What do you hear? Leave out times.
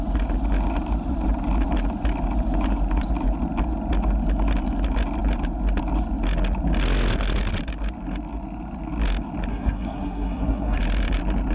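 Wind buffeting the microphone of a camera riding on a moving bicycle: a steady low rumble with frequent small clicks and rattles from the bike.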